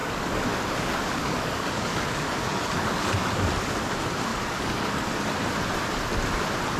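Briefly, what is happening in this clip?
A river running a little high rushes steadily as a dense hiss, with wind buffeting the microphone.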